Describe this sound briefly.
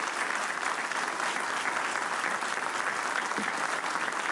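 Large audience applauding steadily, a dense even clapping that continues without a break.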